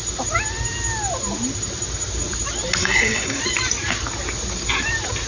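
Small kitten mewing several times in short, arching cries over a steady high insect drone, with one sharp click a little past halfway.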